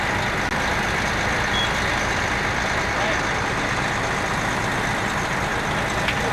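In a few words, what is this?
fire truck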